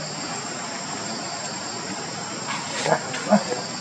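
Steady insect chorus, a high even hiss with a thin steady whine on top. A few short calls break in about three seconds in.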